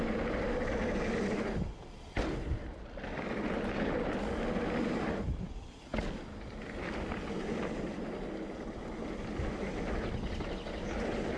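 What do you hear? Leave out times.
Wind buffeting a handlebar-height action-camera microphone and the Trek Remedy 8 mountain bike's tyres rolling fast over a packed dirt and gravel trail, making a loud continuous rumble. It drops away briefly several times along the way.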